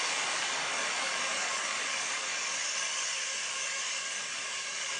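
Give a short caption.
Turbofan engines of an Airbus A320-family airliner taxiing past, giving a steady whine of several tones over a rush of air.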